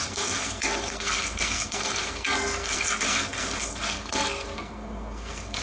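A spatula stirring and scraping dry lentils, spices and dried red chillies around an iron kadai as they roast, with several sharp knocks against the pan that ring briefly. The stirring stops for about a second past the middle, then starts again.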